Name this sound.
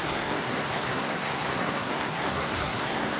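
creek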